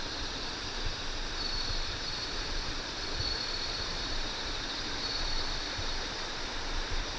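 Steady rushing of river water with insects trilling in a high, even band above it; a thin high tone swells and fades a few times.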